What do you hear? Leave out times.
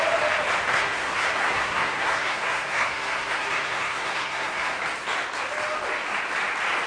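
Audience applause breaking out right after the final chord and running on steadily, with a few short calls rising above the clapping.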